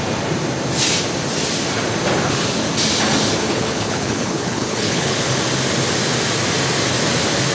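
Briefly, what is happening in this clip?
Steady industrial noise of slaughter-line machinery.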